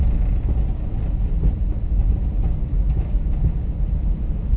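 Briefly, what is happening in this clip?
Cabin noise of an airliner rolling along the runway after touchdown: a steady, uneven low rumble from the jet on the ground.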